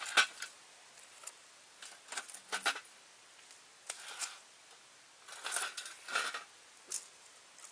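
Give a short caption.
Irregular sharp clicks and taps of metal tongs setting crisp deep-fried snake pieces down on a wooden board, the pieces knocking and crackling against each other.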